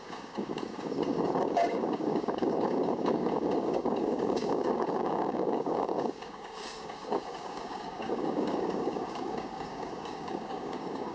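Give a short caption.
Steam traction engine exhausting in quick, even chuffs as it belt-drives a sawmill.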